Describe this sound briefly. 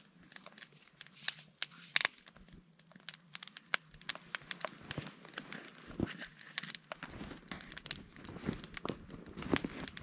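Burning wood in split-log fires crackling, with irregular sharp pops.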